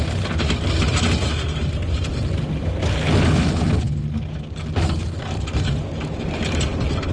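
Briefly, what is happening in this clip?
Compact track loader's diesel engine running hard while its brush cutter shreds brush and small trees, with wood cracking and splintering throughout.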